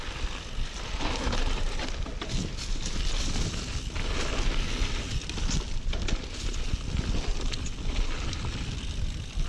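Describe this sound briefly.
Yeti SB6c mountain bike descending a dirt trail at speed, heard from a handlebar-mounted camera: continuous tyre noise over dirt and dry leaves, with frequent rattles and knocks from the bike and a low rumble of wind on the microphone.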